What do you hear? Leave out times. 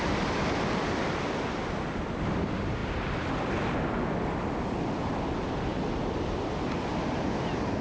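Ocean surf breaking and washing up the sand, a loud rushing that swells and eases as each wave comes in, with wind buffeting the microphone.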